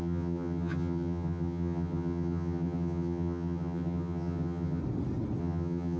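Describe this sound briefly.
Steady low cabin rumble of an Airbus A330-200 with Pratt & Whitney PW4000 engines, heard from inside the passenger cabin.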